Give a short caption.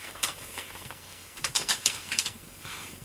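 Grooming brush raking through a cat's fur in short, faint, scratchy strokes.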